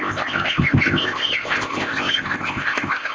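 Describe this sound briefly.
A flock of young chickens peeping and clucking.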